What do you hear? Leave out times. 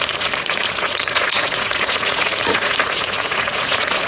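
Beaten egg and broth simmering and crackling in a wok.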